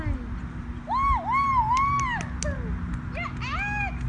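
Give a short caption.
A small dog whining and squealing in short, repeated high-pitched cries that rise and fall in pitch, coming in clusters with short pauses: the excited whining of a dog held waiting to run. A steady low hum runs underneath.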